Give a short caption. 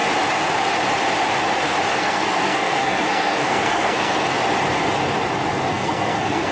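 Italo AGV high-speed electric train running past along a station platform.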